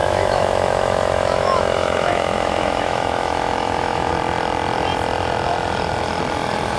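Air compressor of a minibike's air-ride suspension running with a steady mechanical whir, pumping up the air bags.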